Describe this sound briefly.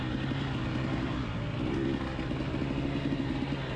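KTM off-road dirt bike engine under hard riding, revving up and dropping back over and over as the throttle is opened and closed and the gears change.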